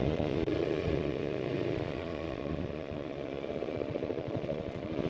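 Yamaha maxi-scooter engine running while being ridden along a road, with road and wind noise. The engine sound eases off a little in the middle and picks up again near the end.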